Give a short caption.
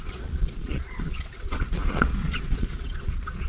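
Small clinks and taps of aluminium cookware, a pot lid being handled, a few ringing briefly, over the crackle and low rumble of an open wood fire.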